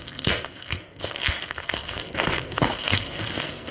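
Plastic bubble wrap of a padded envelope crinkling and crackling as it is handled, in irregular sharp crackles, the loudest about half a second and one and a half seconds in.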